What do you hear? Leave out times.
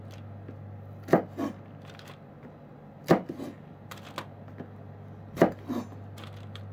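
Kitchen knife tapping on a plastic cutting board as shishito peppers are trimmed and cut.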